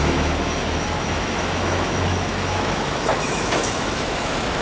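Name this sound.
bus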